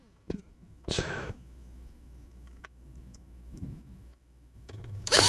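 Handheld electric screwdriver running for about two-thirds of a second near the end with a rising motor whine as it drives a laptop fan screw. A much fainter short burst comes about a second in.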